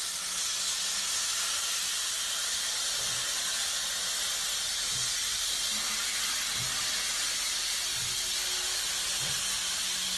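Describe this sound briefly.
Steam locomotive 3016 moving off from a standstill, hissing loudly as steam blows from its open cylinder drain cocks, with exhaust beats that come quicker as it gathers way.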